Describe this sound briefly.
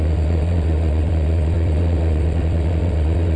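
Socata TB9 Tampico's four-cylinder Lycoming engine and propeller running steadily in flight, a constant low drone as heard inside the cabin.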